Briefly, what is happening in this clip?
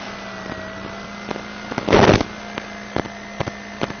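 Audio of an analog FPV video link: a steady hum under a faint whine that wavers slowly up and down in pitch, broken by several loud bursts of static and scattered crackles.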